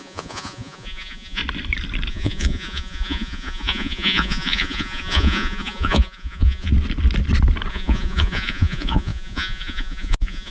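Footsteps crunching on coral rubble for about a second. Then water heard through an underwater camera housing: a steady low rumble with scattered sharp clicks and crackles.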